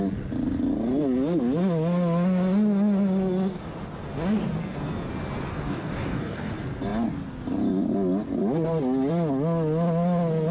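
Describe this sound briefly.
Motocross dirt bike engine under hard riding, its pitch climbing and dropping over and over as the throttle is opened and shut.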